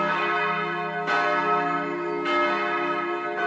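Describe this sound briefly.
Steel church bells cast by the Bochumer Verein, swinging and ringing together in a full peal.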